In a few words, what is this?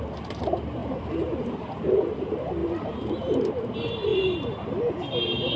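pigeon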